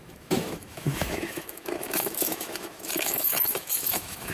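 Keys jangling, with scattered clicks and rattles and one sharp knock near the end.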